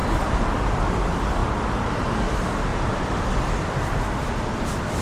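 Steady city street ambience: a low hum of traffic.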